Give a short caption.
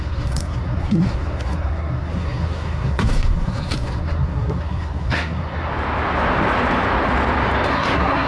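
Scattered hard clinks and knocks of pieces of mixed metal scrap and slag being handled, over a steady low hum.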